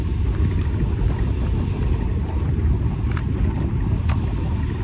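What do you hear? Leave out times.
Steady wind rumble on the microphone of a bicycle-mounted camera during a road bike descent.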